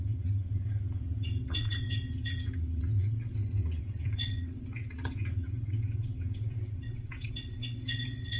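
A cat eating dry kibble from a bowl: from about one and a half seconds in, a run of small clinks, each with a short ringing tone, as the kibble and teeth knock against the bowl. A steady low hum runs underneath.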